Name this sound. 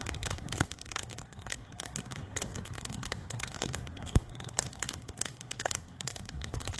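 wood fire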